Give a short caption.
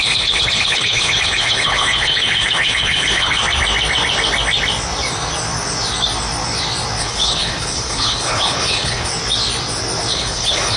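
Evening garden chorus.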